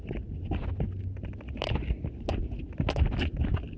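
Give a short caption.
Irregular footfalls of people jogging down steep steps of old railway ties, with knocks and rubbing from a hand-held camera. The sound is muffled because a finger is partly covering the microphone.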